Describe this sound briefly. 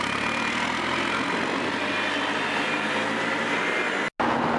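New Holland tractor diesel engines on open straight-pipe exhausts, running under load with a steady drone.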